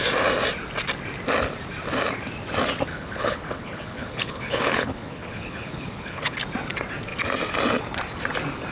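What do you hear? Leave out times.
Noodle eating close to the microphone: irregular slurps and mouth noises.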